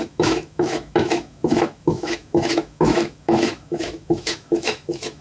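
Metal spatula scraping and spreading plaster compound (MAP) over a patched hole in plasterboard, in short quick strokes about three a second.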